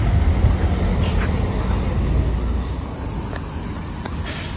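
Insects droning steadily in a high, even hiss, over a low rumble that eases off about three seconds in.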